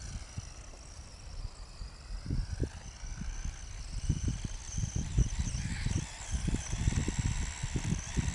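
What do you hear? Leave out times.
Onboard sound of a small electric RC buggy being driven over rough ground.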